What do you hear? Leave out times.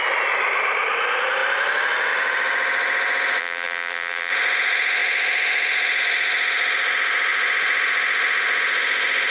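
Drive motors and gearboxes of a radio-controlled scale Liebherr 741 crawler dozer, whining steadily as it pushes its blade through deep snow.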